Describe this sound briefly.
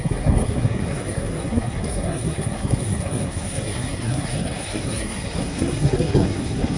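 Heavy wrecker's diesel engine running steadily, mixed with gusty wind rumbling on the microphone.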